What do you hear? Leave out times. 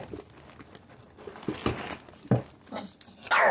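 Crumpled brown packing paper crinkling and rustling in a cardboard box as cats paw and roll in it.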